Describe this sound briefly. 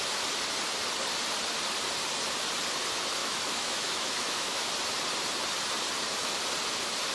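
Crabs frying in masala in a wide pan, giving a steady, even sizzling hiss.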